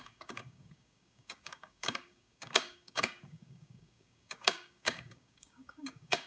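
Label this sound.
toy dispenser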